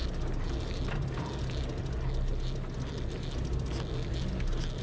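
A fishing reel being cranked, bringing a fish up from deep water, its gears clicking steadily over a constant low drone.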